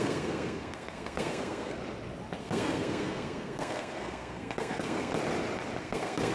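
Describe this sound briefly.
Fireworks salute going off.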